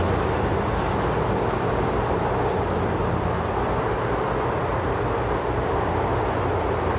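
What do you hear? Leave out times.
Steady rumble of engine or machinery noise.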